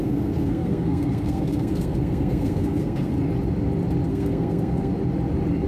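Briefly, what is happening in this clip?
Steady cabin noise of a jet airliner taxiing, heard from inside the cabin: an even engine hum with a few held tones.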